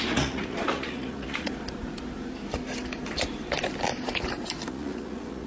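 Apartment entry door being opened by hand: scattered clicks and knocks from the latch and lock hardware over a steady low hum.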